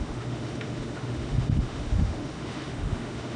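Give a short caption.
Steady low hum with a handful of short, dull low thumps.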